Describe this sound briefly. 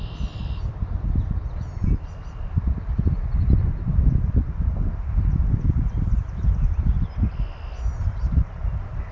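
Low, uneven rumble of wind and water on the microphone.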